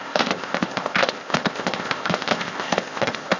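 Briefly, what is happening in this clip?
Fireworks display.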